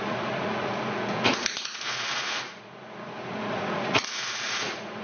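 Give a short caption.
MIG welder tack-welding a thin sheet-steel patch panel into a car's lower front quarter panel: three short crackling bursts of welding.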